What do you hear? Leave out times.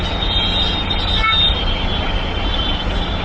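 Steady low rumble and hiss of a busy roadside deep-frying stall.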